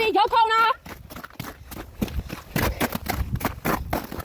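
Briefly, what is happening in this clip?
Footsteps through snow and slush in a steady walking rhythm.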